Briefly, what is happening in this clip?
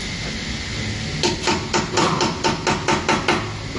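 Air impact wrench rattling in short bursts as front-wheel fasteners are undone, with sharp metallic clanks of tools in between.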